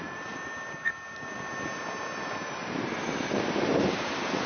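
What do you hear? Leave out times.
Steady engine drone with a high, even whine.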